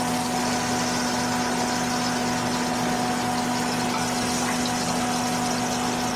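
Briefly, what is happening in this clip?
A steady mechanical hum with a constant whine, as of a motor running unchanged throughout.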